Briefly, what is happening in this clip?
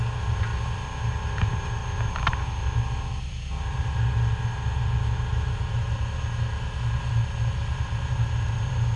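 Steady low rumble of the cruise boat's engine and the rushing water of its bow wave.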